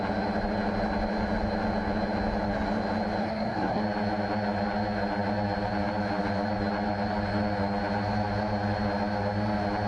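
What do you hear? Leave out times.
Homemade quadcopter's electric motors and propellers running with a steady multi-tone whine, heard from the camera mounted on the craft.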